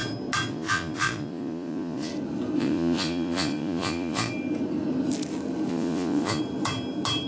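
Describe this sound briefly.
Hand hammer striking a steel drift set in a punched hole in red-hot steel over the anvil's hole, stretching the hole out.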